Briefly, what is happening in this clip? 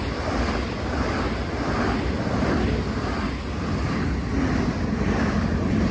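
SBB FV-Dosto double-deck electric Intercity train passing through the station at speed without stopping. A rising rush as it approaches gives way to a loud steady rumble and rush of air.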